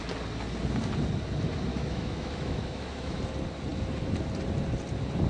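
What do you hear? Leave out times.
A four-wheel drive crawling along a rough, uneven dirt track: steady road and drivetrain rumble with uneven swells, mixed with wind buffeting the microphone.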